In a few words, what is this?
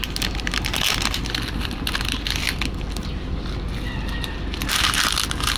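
chicken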